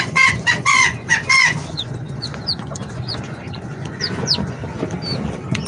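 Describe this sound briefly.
Day-old chicks (Spanish, Brahma, bantam Cochin and Sultan) peeping nonstop, a stream of short, high, falling cheeps.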